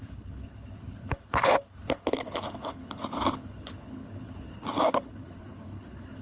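Handling noise on a lab bench: a few sharp clicks and short scraping rustles about a second in, with another scrape and click near the end, over faint room hiss.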